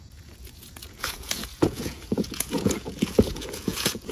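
Steel parts of a swing-away campfire grill being handled on their cardboard shipping box: irregular knocks and clinks, with the cardboard and packing rustling, and a louder knock at the very end.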